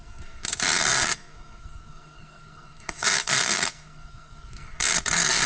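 MIG welder laying three short bursts of weld, each under a second and spaced about two seconds apart, crackling and spattering as a steel plate is welded into the car's floor.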